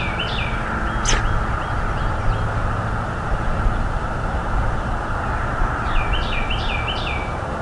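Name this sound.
songbird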